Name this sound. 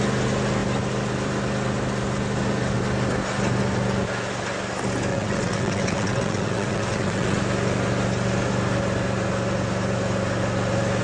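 riding mower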